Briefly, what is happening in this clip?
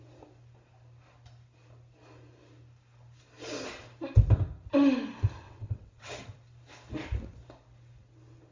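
Handling noises in a small bathroom.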